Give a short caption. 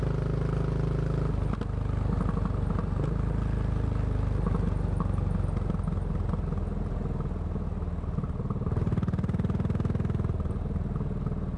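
Yamaha SR400's air-cooled single-cylinder four-stroke engine running through a Goods tapered cone slip-on muffler while riding, a steady exhaust note that steps in pitch a few times.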